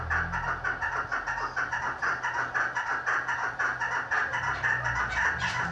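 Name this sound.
chukar partridge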